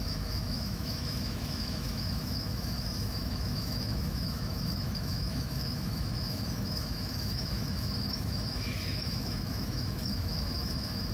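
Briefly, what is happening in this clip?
Continuous high-pitched insect trill, steady throughout, over a low rumble.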